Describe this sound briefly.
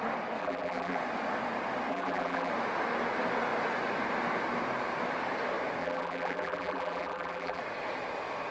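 Interior running noise of a Metrowagonmash 81-775/776/777 'Moscow-2020' metro train in a tunnel: a steady, loud rumble of wheels and running gear.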